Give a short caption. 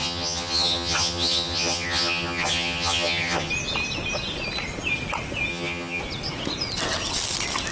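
Small birds chirping and twittering in quick bursts that come and go.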